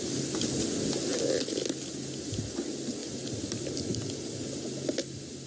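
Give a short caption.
A lioness crunching through the shell of a small leopard tortoise with her canines and incisors: irregular sharp cracks and crunches over a steady hiss.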